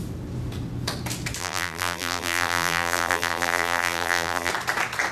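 Audience applauding: many hands clapping at once, starting about a second in, building, and stopping near the end.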